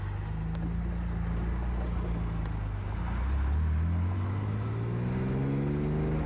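1957 Aston Martin DB2/4 Mark III's straight-six engine heard from inside the cabin while driving. It runs steadily, then accelerates with its pitch climbing for about three seconds, and near the end it falls away briefly and starts climbing again.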